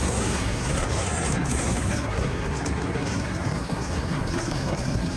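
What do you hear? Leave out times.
Wind buffeting the microphone of a moving motorcycle: a steady, loud rush with the bike's engine and tyre noise underneath.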